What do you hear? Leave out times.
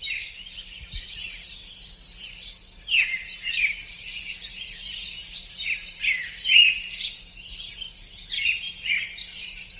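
Many songbirds chirping and singing together in a dense chorus of quick, high chirps and short whistled glides.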